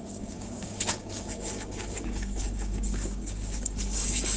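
Hands rolling soft bread dough into balls and setting them down on a silicone baking mat: faint rubbing and light taps, with one sharper tap about a second in, over a steady low hum.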